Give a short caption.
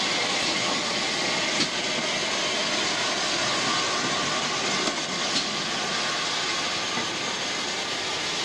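Steam locomotives standing in steam, with a steady, loud hiss of escaping steam.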